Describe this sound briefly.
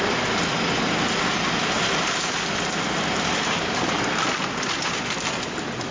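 Steady rush of running, aerated water in live-fish holding tanks, with scattered knocks and splashes from plastic fish baskets being handled.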